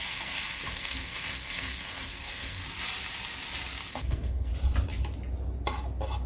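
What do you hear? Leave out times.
Yakisoba sizzling in a hot iron frying pan, stirred and tossed with wooden chopsticks that click and scrape against the pan.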